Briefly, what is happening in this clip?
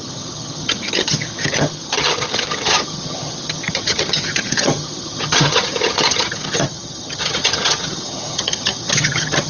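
9mm cartridges clicking one by one into a steel 17-round pistol magazine pressed with an UpLULA loader.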